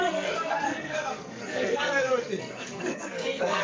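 People talking, with several voices overlapping.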